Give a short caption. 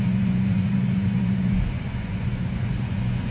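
Towbarless pushback tug's engine running under load as it pushes a Boeing 737-800 back, a steady low drone whose pitch steps up and down several times.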